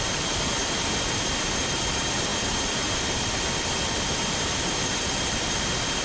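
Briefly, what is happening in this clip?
Dashcam recording hiss.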